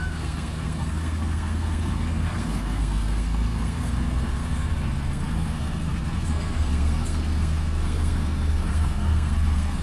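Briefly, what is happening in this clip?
Diesel dump truck engines running steadily.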